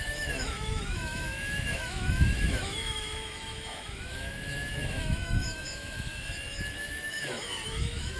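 Blade mCP X micro RC helicopter flying, its motor and rotor whine dipping and rising in pitch several times as it manoeuvres, with a deep dip near the end. Bursts of low rumble lie underneath.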